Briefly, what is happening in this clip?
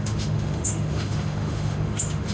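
Small flock of zebra finches giving short, high chirping calls, scattered and frequent, thinning out in the later part, over a steady low hum.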